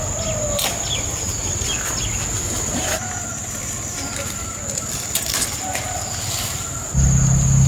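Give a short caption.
Farmyard ambience: a steady high insect drone, with chickens clucking in short rising and falling calls and scattered sharp clicks.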